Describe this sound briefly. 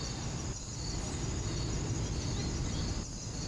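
Woodland ambience from a trail camera's microphone, sped up to double speed: a steady hiss under a regular high insect-like chirp.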